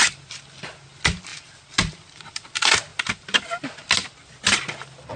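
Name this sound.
impacts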